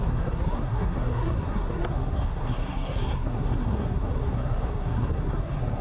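Steady rush of wind and road noise on a rider's microphone while riding a TVS Apache RR310 motorcycle. It cuts off suddenly near the end.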